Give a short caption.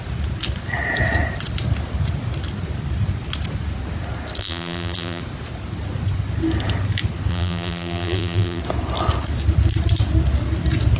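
Sticky slime being stretched and pulled between the fingers, giving off faint, scattered little clicks and crackles.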